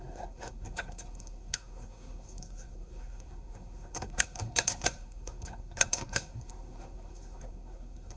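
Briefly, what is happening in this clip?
Irregular small clicks, taps and knocks of metal parts as a vintage Turner desk microphone's metal base is handled and screwed back together.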